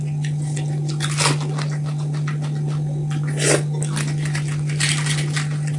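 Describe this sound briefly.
Crisp fried panipuri shells cracking and being crunched and chewed.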